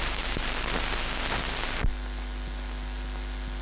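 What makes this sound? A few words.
film soundtrack noise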